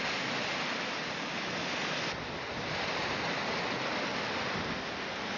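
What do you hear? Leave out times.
Small ocean waves washing in and breaking over rocks and a pebble shore.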